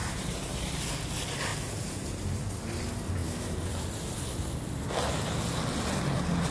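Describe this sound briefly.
Wind on the phone's microphone.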